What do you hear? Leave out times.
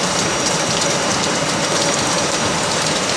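Looftlighter electric charcoal lighter blowing a steady hiss of superheated air into lump charcoal, with a faint motor whine and scattered light ticks from the sparking charcoal.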